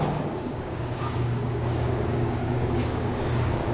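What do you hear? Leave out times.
1972 Otis traction elevator car in motion, heard from inside the cab.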